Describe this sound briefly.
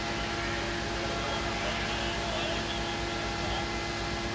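Fire appliance's engine running steadily at a constant speed, a continuous drone with a low rumble, as the aerial platform's water jet is in use. Faint voices come through in the background.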